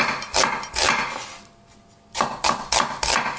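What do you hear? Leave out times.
Chef's knife dicing an onion on a wooden cutting board.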